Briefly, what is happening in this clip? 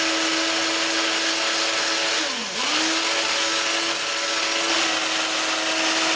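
Electric hand mixer beating egg whites to stiff peaks in a glass bowl.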